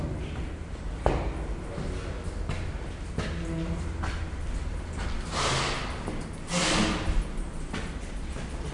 Südbrücke railway bridge, Köln Poll - stairway ambience, passers-by
Köln Südbrück railway bridge, stairway ambience, joggers, bikers and passers-by
(Sony PCM D50, DPA4060)
Cologne, Germany, 13 August 2013